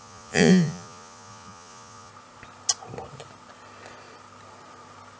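A woman clears her throat once, briefly, about half a second in, followed by a small sharp click a couple of seconds later, over a faint steady hum.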